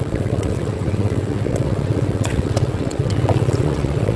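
Small boat engine running steadily with a fast, even pulsing, getting a little louder after about three seconds, with a few sharp clicks over it.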